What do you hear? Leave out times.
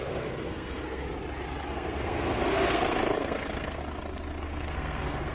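Eurocopter BO-105 helicopter flying an aerobatic loop, its main rotor beating steadily over the engine noise.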